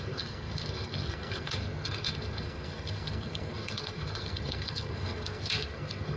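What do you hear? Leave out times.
Several kittens eating from a plate: irregular small clicks and smacks of chewing and lapping, with a few sharper clicks.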